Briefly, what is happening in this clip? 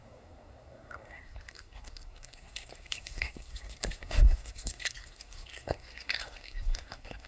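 Black cat chewing and crunching food from a plastic bowl at close range, a rapid run of small wet clicks and crackles.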